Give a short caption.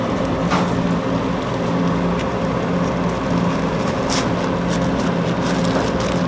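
A steady low machine hum, with a few scattered light clicks and knocks from kitchen handwork.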